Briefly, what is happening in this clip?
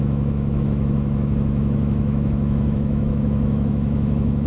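Peterbilt 379's diesel engine drones steadily at highway cruise, heard from inside the cab with road rumble underneath.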